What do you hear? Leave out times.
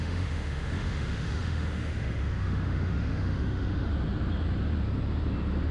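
A Benelli TRK 502X's 500cc liquid-cooled parallel-twin engine running steadily as the motorcycle pulls away at low speed.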